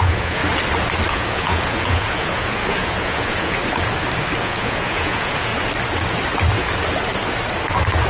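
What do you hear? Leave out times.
A spatula stirring and scraping food in a small steel camp pot on a grill grate, giving irregular light clicks.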